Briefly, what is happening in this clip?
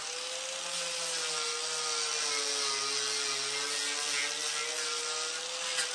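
Angle grinder with a wire wheel running and brushing a rusty nut on a steel car fender; the motor's pitch dips several times as it takes load.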